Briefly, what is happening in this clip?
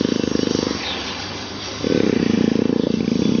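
Female African leopard in heat purring loudly.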